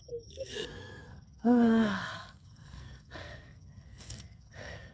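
A man's wordless exclamations of delight: short breathy sounds, then a loud cry falling in pitch about one and a half seconds in. A faint steady insect trill runs behind, with a single sharp click near the end.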